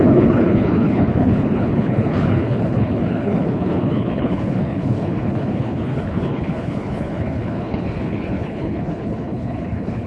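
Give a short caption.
New York City subway train pulling out of the station.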